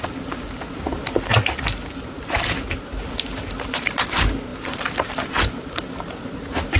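Soft green slime squeezed and squished between the hands, giving a run of quick, sharp clicks and pops that die away near the end.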